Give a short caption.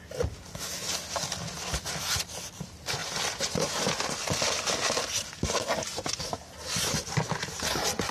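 Cardboard package being opened by hand: bursts of rustling, crinkling and tearing of paper and packing.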